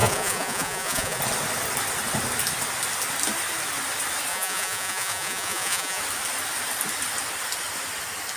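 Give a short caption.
Heavy rain falling steadily, a continuous hiss that slowly gets quieter.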